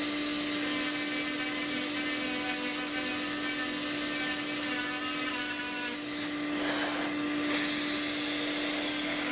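Cordless rotary tool running at a steady high speed, its cutting bit grinding out a servo-bay opening in a model glider's fuselage, with a vacuum hose at the cut. The grinding gets rougher for about a second around six and a half seconds in.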